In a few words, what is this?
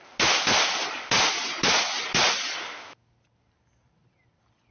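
pistol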